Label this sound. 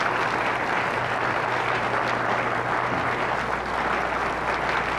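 applause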